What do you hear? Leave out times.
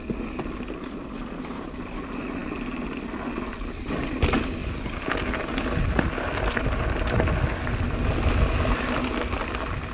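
Mountain bike rolling over a gravel and rock trail: steady tyre and trail noise with the bike rattling, sharp knocks now and then as it hits rocks, and some wind on the microphone.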